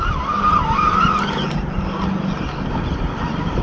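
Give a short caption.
Steady motor-vehicle engine hum over wind noise.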